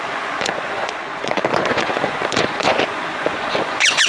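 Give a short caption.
Indian ringneck parakeet chick calling.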